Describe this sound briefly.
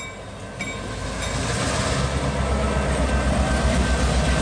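A diesel freight locomotive approaching with a steady rumble.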